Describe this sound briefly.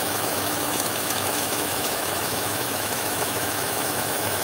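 Pan of king prawns, cherry tomatoes and avocado simmering steadily in their juices.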